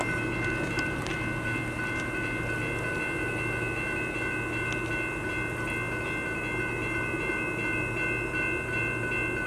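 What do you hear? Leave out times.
Autorack freight train rolling past a grade crossing with a steady rumble, while the crossing bell rings continuously.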